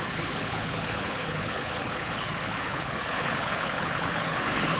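Diesel engines of loaded tipper dump trucks running, a steady low drone with no change in pace.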